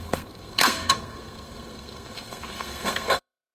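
A spring-powered Mars 86 air rifle fires a single 4.4 mm lead ball, one sharp shot about a second in, followed by a lighter click. It is a low-powered shot of about 200 feet per second.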